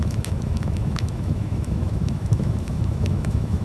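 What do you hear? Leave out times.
Wood fire burning in a metal fire pit, crackling with irregular sharp pops and snaps, a few louder than the rest, over a low steady rumble.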